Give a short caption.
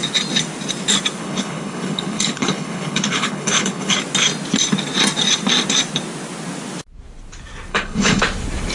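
Small steel plates, bolts and nuts clinking and tapping as they are handled and fitted together on a workbench.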